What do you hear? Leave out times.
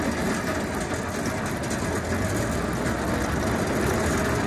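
Loader's engine running steadily under load while a front-mounted PCME V-plow scrapes packed snow and ice along the road surface, the engine hum rising and falling a little with the work.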